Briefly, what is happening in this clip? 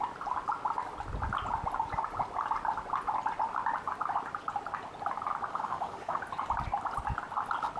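Breath blown through a drinking straw into a glass of water.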